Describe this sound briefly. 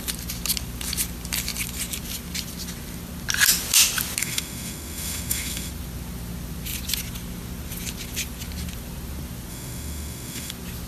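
Plastic Ford smart key fob case being snapped back together.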